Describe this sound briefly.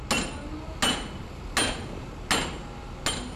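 Hammer blows on a steel punch against a Kenter shackle on heavy anchor chain, driving its locking pin.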